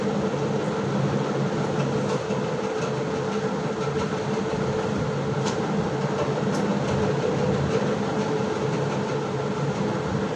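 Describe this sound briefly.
Steady whirring hum of a fan, even and unchanging, with a few faint clicks now and then.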